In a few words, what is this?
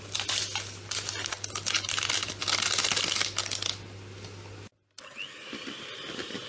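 plastic packet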